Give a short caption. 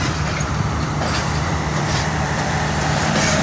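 Pakistan Railways passenger coaches of a departing express train rolling past, their wheels clicking over the rail joints, over a steady low hum.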